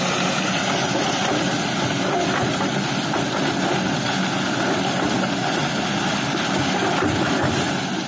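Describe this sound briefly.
Kobelco hydraulic excavator's diesel engine running steadily.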